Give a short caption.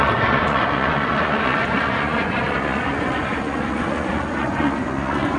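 Airplane passing low overhead.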